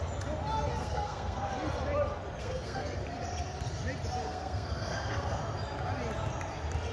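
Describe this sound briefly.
Basketball bouncing and dribbling on a hardwood gym floor.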